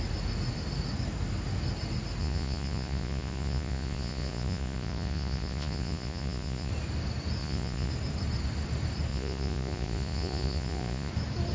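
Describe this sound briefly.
Crickets and other insects chirring: a steady high note with brief gaps, and beneath it a rapidly pulsing trill, over a low background rumble.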